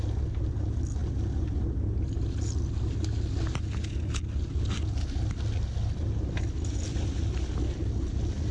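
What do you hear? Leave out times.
A sportfishing boat's engine running with a steady low rumble, with wind buffeting the microphone.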